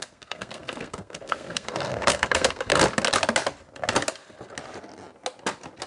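Clear plastic plant sleeve crinkling and crackling in irregular clicks as it is pulled and handled, busiest in the middle.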